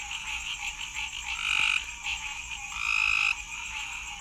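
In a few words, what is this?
tree frog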